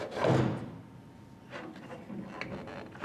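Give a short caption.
A string of irregular knocks and clunks as a plastic radio case and its clear-plastic crank and spring mechanism are handled and set down on a steel workbench.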